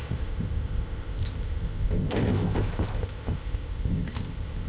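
Wind buffeting the microphone, a steady low rumble, with a sharp click right at the start and a brief louder sound about two and a half seconds in.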